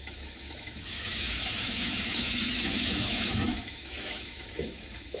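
Kitchen tap running for a few seconds, starting about a second in, as a chili pod is rinsed under it. Under it, a steady low sizzle of Brussels sprouts frying in a pan, with a few faint clicks near the end.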